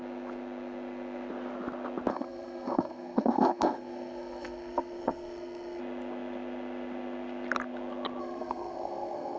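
Steady low electrical hum and hiss from a computer microphone, with scattered small clicks and a few brief rustling or mouth noises, the sharpest click about three and a half seconds in.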